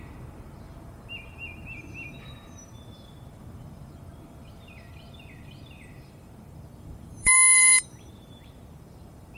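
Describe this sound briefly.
Outdoor ambience with birds chirping in short repeated trills.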